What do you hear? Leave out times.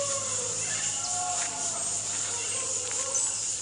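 Outdoor ambience of insects and birds. A steady, high, pulsing insect drone runs under many short, arching whistled bird calls that overlap at different pitches.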